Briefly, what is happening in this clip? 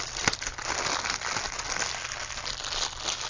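Small plastic bags of diamond painting drills crinkling and rustling as they are handled, a continuous crackle with many small clicks.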